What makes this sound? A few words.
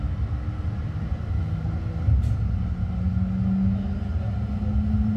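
tram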